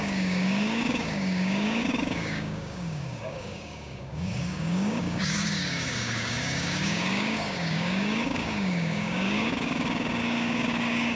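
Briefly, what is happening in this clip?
Duramax diesel engine in a pickup revving hard through a third-gear burnout, the rear tyres spinning on concrete.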